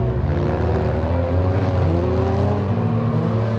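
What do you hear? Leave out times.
Engines of several compact dirt-track race cars revving as they race around the oval, their pitch rising and falling continuously.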